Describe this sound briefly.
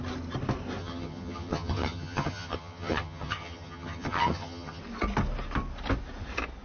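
Irregular plastic clicks, knocks and rubbing as the dash fascia, carrying the stereo and heater controls, is handled, pushed into the dashboard opening and seated.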